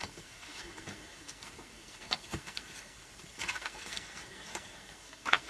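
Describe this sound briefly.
Pages of a thick paper craft book being leafed through: faint paper rustles and flicks, with a few sharper taps.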